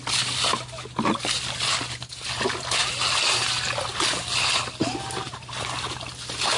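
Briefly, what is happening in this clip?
Muddy ditch water sloshing and splashing irregularly as plastic buckets are scooped through it and emptied out, with trickles of water pouring back.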